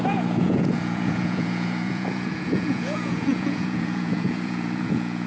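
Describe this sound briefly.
A vehicle engine hauling a portable building runs steadily at an even, low pitch.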